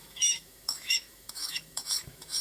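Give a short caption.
A metal spoon scraping and clinking against the inside of a ceramic bowl as a thick, wet mince mixture is scooped out: a quick, irregular run of sharp scrapes and taps.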